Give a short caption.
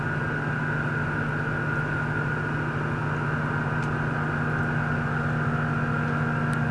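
Small water-circulation pump running steadily, pushing water through tubing into the tank: an even hum with a higher whine on top.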